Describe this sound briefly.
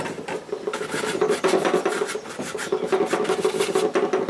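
Bristle brush scrubbing and dabbing oil paint on a board and on a card palette: a dense, continuous run of short scratchy strokes with a few brief lulls.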